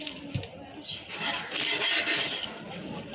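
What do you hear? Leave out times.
Snakehead fish being scaled by drawing it against the fixed blade of a boti floor knife.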